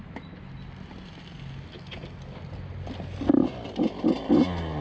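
Small off-road vehicle engine idling steadily, then revved in several quick blips starting about three and a half seconds in, its pitch climbing near the end.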